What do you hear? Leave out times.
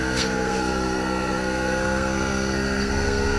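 Xiaomi 70mai portable 12 V air compressor running steadily as it inflates a collapsible space-saver spare tyre.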